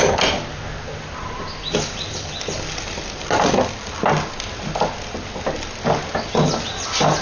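A spoon stirring grated coconut into dry, crumbly corn upma in an aluminium kadai: irregular scrapes and light knocks against the pan, about a second apart.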